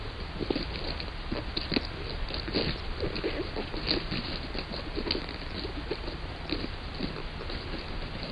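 A male Florida panther clawing at a rotting log to mark its territory: faint, irregular scratching and crackling of bark and wood.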